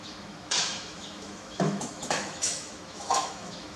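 Spoon and ceramic plates clinking and knocking on a tabletop as food is served and dishes are moved: about six sharp clicks spread over three seconds, the first the loudest.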